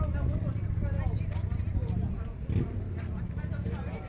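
Indistinct voices of several people talking, over a steady low rumble.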